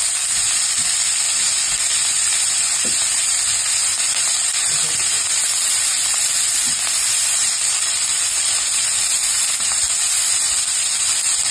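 Chopped red onion and dried red chillies sizzling steadily in a little hot oil in a wok, with a few faint ticks and one sharper tick about four seconds in. This is the tempering stage of a Sri Lankan stir-fry, with the onion and spices frying in the oil.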